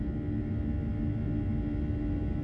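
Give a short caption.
Jet airliner engines at takeoff power heard from inside the cabin: a loud, steady roar with a deep rumble and several steady whining tones over it as the plane lifts off and climbs.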